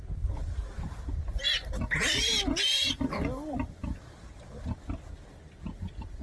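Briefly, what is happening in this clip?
Newborn piglets squealing shrilly as they are handled in the straw.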